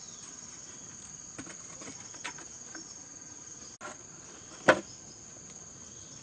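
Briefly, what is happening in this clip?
A steady, high insect drone, with scattered sharp knocks and clatter of flat stones and wooden poles being set in place, and a couple of stretches of rustling in dry leaves.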